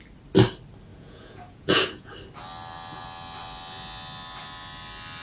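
A wrist blood pressure monitor's small air pump starting about two and a half seconds in and running with a faint steady whine as it inflates the cuff. Two brief soft sounds come before it.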